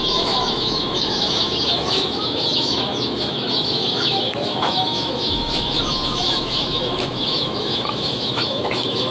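Steady high-pitched chirping chorus in the background, many short chirps running together without a break, over a faint low hum.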